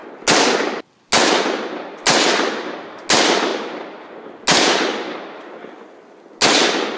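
AR-15 rifle fired semi-automatically: seven single shots at uneven gaps of about one to two seconds, each report trailing off in a long echo.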